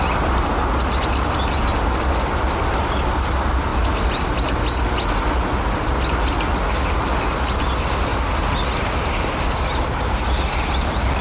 Soundscapes > Nature
Soyu Ji Temple Cemetary - Takayama, Japan
Ambience recording of Soyu Ji Temple cemetary in Takayama, Japan. 16/1/25
ambience, birdsong, cemetary, japan, peaceful